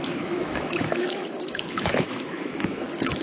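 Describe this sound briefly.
Oars of an inflatable rubber boat being rowed: water splashing and gurgling at the blades, with irregular knocks and clicks from the oars working in their locks.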